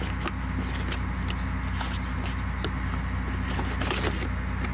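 Scattered clicks and knocks of a plastic battery cover being handled and pulled off in a car's engine bay, over a steady low machine hum.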